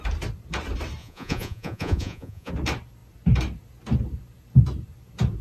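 Irregular soft knocks and thumps, about one or two a second, from a stretched canvas being handled and tipped by hand. The loudest come about three and a half and five seconds in.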